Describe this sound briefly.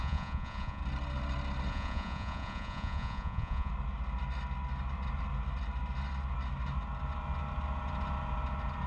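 Koehring 440 dragline's engine running steadily under load, heard close up from the operator's seat, while the bucket is dragged in and hoisted.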